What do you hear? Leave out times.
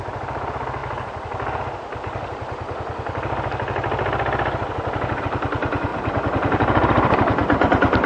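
Kawasaki KLR650 single-cylinder four-stroke engine revving up and down as the bike is ridden through about a foot of snow.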